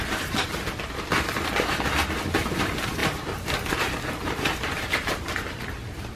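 Hand rummaging in a cloth drawstring pouch of paper prompt cards: fabric and card rustling with light scattered clicks, fading toward the end.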